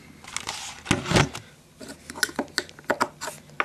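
Handling noise of a diecast metal model airliner being moved about on a wooden table: a string of sharp clicks and knocks, a heavier thump with rubbing about a second in, and loud knocks near the end.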